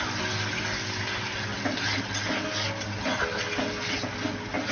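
Onions and capsicum frying in sauce in a black iron kadai (wok), sizzling steadily while a steel spatula stirs and scrapes against the pan with repeated short scraping knocks.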